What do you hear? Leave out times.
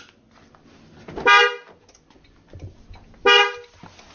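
Car horns sounding as anti-theft alarms.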